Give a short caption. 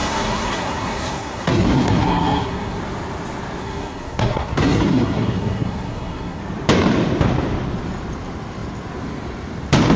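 Aerial firework shells bursting overhead.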